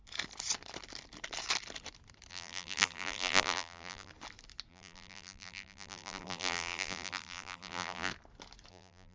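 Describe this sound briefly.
Foil wrapper of a Pokémon Fusion Strike booster pack crinkled and torn open by hand. Scattered crackles come first.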